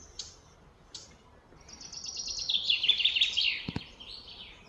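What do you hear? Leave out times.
Songbird singing.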